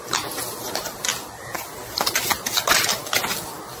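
Tarot cards handled: faint, scattered light clicks and rustles, a little busier in the second half.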